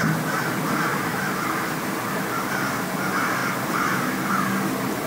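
Crows cawing over and over, faint, with short calls coming two or three a second.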